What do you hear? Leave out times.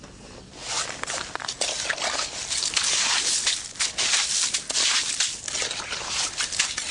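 Hand ice auger (Tonar Tornado-M2, 130 mm) cutting into river ice.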